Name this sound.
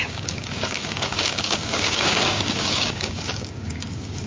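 cat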